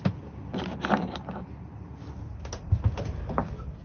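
A string of small clicks, rattles and knocks as a boat key on a cord is picked up and a narrowboat's wooden cabin door is unlatched and pushed open.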